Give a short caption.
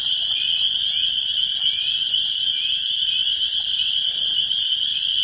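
Dense spring chorus of frogs calling from a swamp after emerging from winter hibernation, their high-pitched calls merging into one steady, unbroken din.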